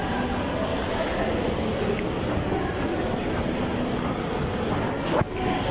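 Steady background noise of a shopping mall interior, an even wash of ventilation and distant activity. It drops out briefly near the end.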